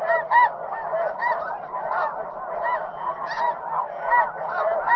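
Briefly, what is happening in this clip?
A flock of snow geese calling: many overlapping honks in a continuous chorus, without a break.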